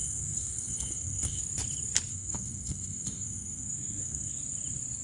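Steady high-pitched chorus of insects over a low rumble, with a few light clicks in the second and third seconds, the sharpest just after two seconds in.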